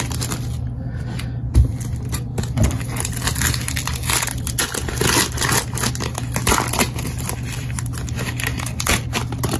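Crinkling and rustling of a plastic cello-pack wrapper on a pack of trading cards being handled, in a rapid irregular crackle.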